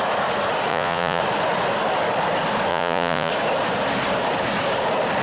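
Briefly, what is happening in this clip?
Container wagons of a freight train rolling past close by at speed: a steady, loud rolling noise of steel wheels on the rails, with frequent clicks from the wheels.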